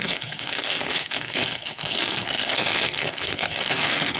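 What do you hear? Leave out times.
Plastic parcel packaging, a courier mailer and a plastic bag, crinkling and rustling as it is handled, with a few sharp crackles now and then.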